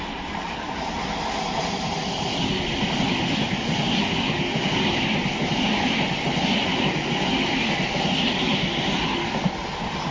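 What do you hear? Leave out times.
Frecciarossa ETR400 high-speed electric train passing.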